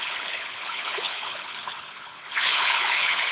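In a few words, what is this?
water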